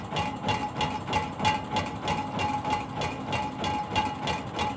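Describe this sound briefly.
Fishing boat's inboard engine running steadily, with an even, fast pulsing beat.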